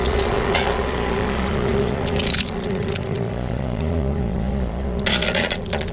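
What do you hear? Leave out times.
Tow chain links and ratchet-strap hardware clinking and rattling against the steel diamond-plate deck of a flatbed tow truck, in several short clusters.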